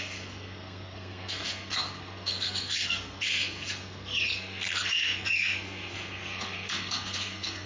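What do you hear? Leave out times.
Caged lovebirds calling: repeated shrill chirps and squawks in short clusters.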